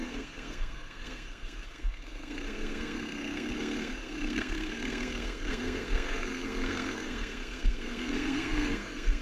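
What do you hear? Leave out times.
Dirt bike engine running under changing throttle, its note rising and falling continuously.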